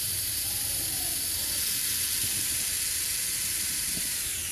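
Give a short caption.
Modified SG90 micro servo's small DC motor and plastic reduction gears running as a drive motor, giving a high gear whine.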